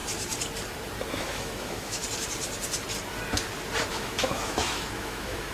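Salt rubbed between the fingers and sprinkled onto sliced raw vegetables: faint, rapid scratchy rustling in two short spells, followed by a few light clicks.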